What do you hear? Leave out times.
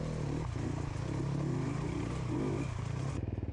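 GasGas enduro motorcycle engine running under load on a rough trail, its revs rising and falling over and over as the throttle is worked.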